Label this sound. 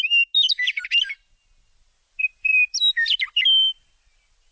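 bird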